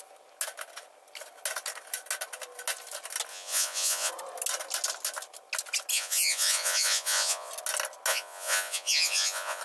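Aviation tin snips cutting welded wire mesh: an irregular string of sharp metallic snips, one for each wire clipped, several a second at times, with some scratchy rustling of the mesh in between.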